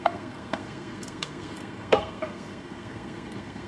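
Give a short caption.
Kitchen utensils knocking against cookware as masala and fish are layered onto biryani rice: a slotted spatula and an aluminium pressure cooker clink and scrape against a nonstick pot in scattered knocks.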